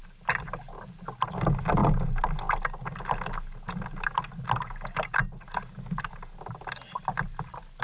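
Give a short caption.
Water slapping and knocking against a plastic fishing kayak's hull at sea, over a steady low rumble, with many short clicks and knocks from the boat and the fishing gear being handled.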